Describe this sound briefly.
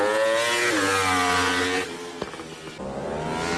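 Racing superbikes passing one after another, their engines rising in pitch as they accelerate up through the gears and dropping as they brake and downshift for the corners.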